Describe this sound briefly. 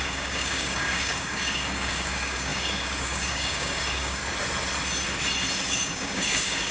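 Freight train running at speed, heard from a vehicle pacing alongside: a steady, loud rumble with thin high squealing from the wheels on the rails.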